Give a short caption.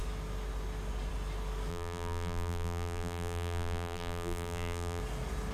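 Steady low rumble with a faint, even hum: background room noise, with no distinct strokes or knocks.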